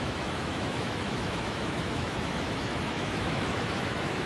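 Floodwater rushing in a fast torrent, a steady even noise with no breaks.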